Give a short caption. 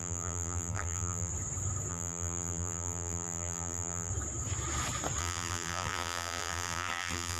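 Insects chirring steadily at one high pitch.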